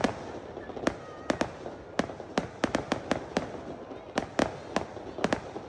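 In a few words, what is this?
fireworks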